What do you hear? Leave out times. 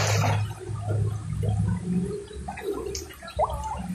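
Pool water sloshing and gurgling against a camera held at the waterline, muffled as the microphone dips in and out of the water, with a few sharper splashes.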